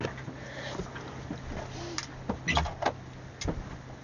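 Irregular light knocks and clicks of a person moving about and handling things close to the microphone, over a steady low hum.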